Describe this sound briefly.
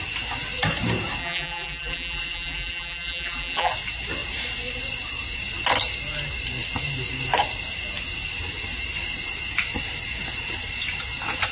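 Scattered sharp clinks of metal tongs and a spoon against a moo kratha grill pan and steel bowls, over a steady high-pitched chirring of insects.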